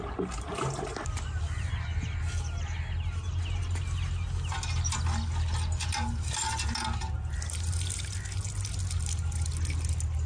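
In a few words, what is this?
butter churn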